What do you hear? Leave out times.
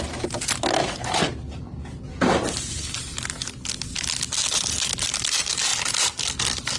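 Trading-card box packaging being torn open and crinkled by hand.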